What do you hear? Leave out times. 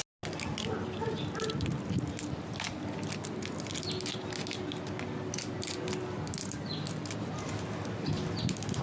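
Water splashing and dripping as tomatoes, a carrot and a red onion are rinsed by hand in a basin of water, with many short splashes. After a short break, quieter small clicks of raw prawn shells being pulled off by hand.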